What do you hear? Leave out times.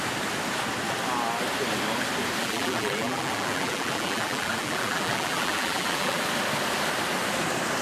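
Flash flood of mud, water and debris rushing past close by: a loud, steady roar of churning floodwater.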